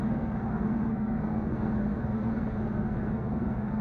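Bass boat's outboard motor running steadily under way: a steady hum with a rushing noise over it.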